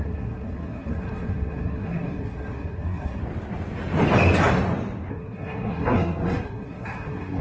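Freight covered hopper cars rolling past, steel wheels rumbling and clicking on the rails. About three and a half seconds in it swells louder for a second as the wheel trucks at the joint between two cars go by, with a brief high squeal.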